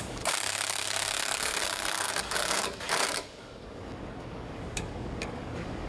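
Cordless impact wrench hammering a nut down tight for about two seconds, then two short follow-up bursts. A couple of light clicks come after.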